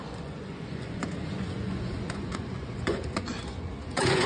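A metal baking sheet of potatoes being put into the oven: a few light clicks and a knock, then a short loud metallic clatter near the end, over a steady low hum.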